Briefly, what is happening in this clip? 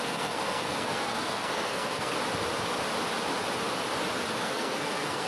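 River water rushing steadily, an even, unbroken rush with no change in level.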